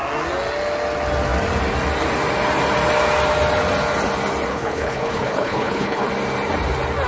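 3660 brushless electric motor of an RC snowblower whining steadily while it throws powder snow, with a rushing hiss under it. The whine's pitch sags and recovers shortly after the start and again about seven seconds in.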